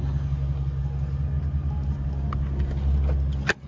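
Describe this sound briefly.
BMW 760Li's V12 idling steadily with a low rumble through its custom exhaust.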